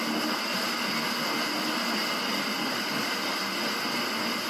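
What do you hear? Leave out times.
FM radio hiss and static from a car receiver on 90.9 MHz as the aircraft-scattered signal of the distant station fades out.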